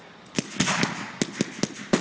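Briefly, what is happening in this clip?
Fireworks display: rapid crackling bursts and bangs.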